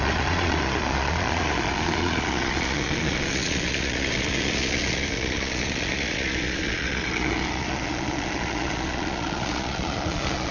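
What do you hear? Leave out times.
Tractor's diesel engine running continuously.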